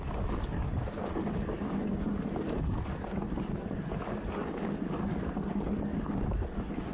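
Mountain bike riding a rough trail: a steady rush of tyres on dirt and stones, with many small irregular knocks and rattles from the bike over the rough ground.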